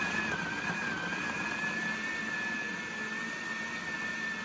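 Electric countertop food processor motor switched on and running steadily as it grinds raw chicken with cooked potatoes and carrots. It makes a steady high whine over a coarse whirring.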